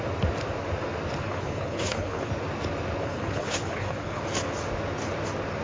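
A stylus tapping on a tablet's glass screen while digits are handwritten: scattered light clicks at an uneven pace over a steady low hum.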